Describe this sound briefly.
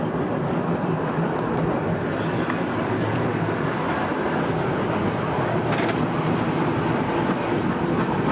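San Francisco cable car running along the street: a steady, loud rumble of the car on its rails and cable.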